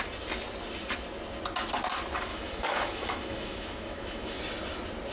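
A handful of light metal clicks and clinks from small fishing hooks and lead hook weights being picked up and handled on a workbench. They come close together about two to three seconds in, then only a low steady background remains.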